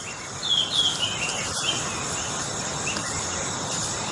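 Steady, high-pitched drone of insects, with a few short chirps about a second in.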